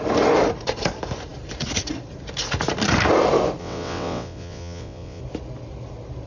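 Paper pages of a book being handled and turned: two rustling swishes, the louder one about two and a half seconds in, with a few small clicks of paper.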